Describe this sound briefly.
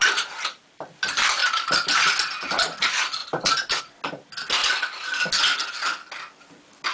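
Plastic milk-bottle caps clattering as they are knocked off a windowsill and land on the floor: many small plastic clicks and rattles in quick, uneven clusters, thinning out for a moment late on.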